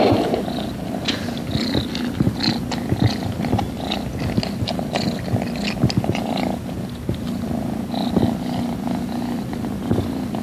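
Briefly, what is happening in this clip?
Calico kitten crunching dry kibble from a glass bowl, with many short crunches and clicks over a steady purr.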